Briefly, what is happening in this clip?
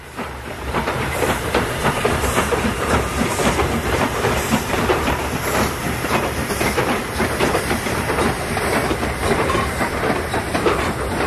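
Black River & Western steam locomotive working across a steel trestle.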